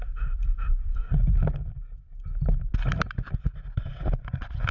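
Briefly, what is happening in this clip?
Knocking, rubbing and thumping from a GoPro harness-mounted on a dog's back as the dog runs down a staircase, with its footfalls coming through as a quick, uneven run of knocks.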